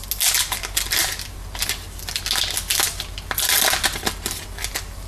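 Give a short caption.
Foil wrapper of a trading-card pack crinkling and tearing as gloved hands open it and slide the cards out.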